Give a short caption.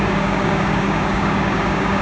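Small desk fan running: a steady whir with a low, constant hum under it.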